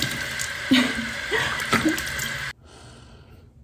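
Bathroom tap running cold into the sink while a face is rinsed by hand, with splashing and a few short gasps at the cold water. The running water stops abruptly about three-quarters of the way through, leaving a faint hush.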